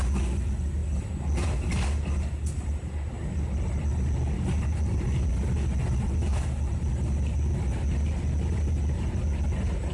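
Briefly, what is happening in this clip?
Passenger train rolling slowly out of a station, heard from the rear of the last carriage: a steady low rumble.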